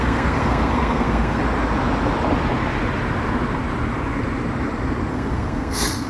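Steady rumble of city road traffic, with one short hiss about five and a half seconds in.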